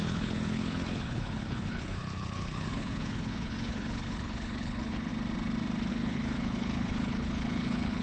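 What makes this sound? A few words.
vehicle engine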